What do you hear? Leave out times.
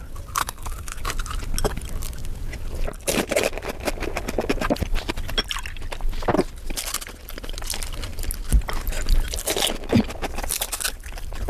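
Close-miked panipuri eating: crisp puri shells cracking under fingers and crunching in the mouth, with wet chewing.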